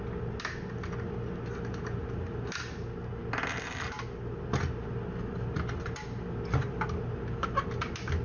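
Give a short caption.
Small sharp clicks and clinks of hand tools and plastic gauge stepper motors as the motors are worked off an instrument-cluster circuit board, with a few brief louder noises, over a steady low hum.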